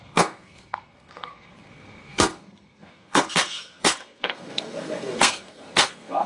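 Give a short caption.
Hand hammer striking a hot bearing-steel knife blade on a steel post anvil, each blow a sharp ringing clang.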